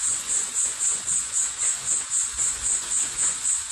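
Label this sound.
insects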